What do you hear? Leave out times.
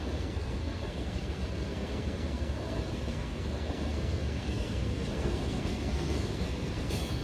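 Freight cars of a coal train rolling steadily past a grade crossing: a continuous rumble with wheels clacking over the rail joints.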